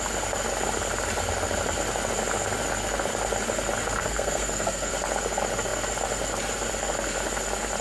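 Fish curry boiling vigorously in an earthenware pot under a steel lid set ajar: a steady bubbling with many small irregular pops.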